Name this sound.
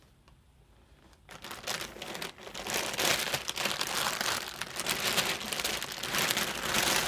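plastic bag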